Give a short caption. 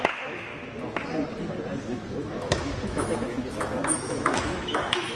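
Table tennis ball clicking off the table and the players' paddles in quick, irregular strokes during rallies, with voices talking in the background.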